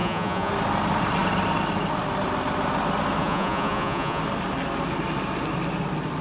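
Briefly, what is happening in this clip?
Ljungbytruck LT12 heavy forklift's diesel engine running as the truck drives on gravel, its speed rising and falling.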